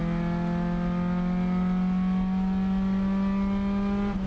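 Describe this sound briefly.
Honda Integra race car's four-cylinder engine heard from inside the stripped cabin at speed, its note climbing slowly under throttle.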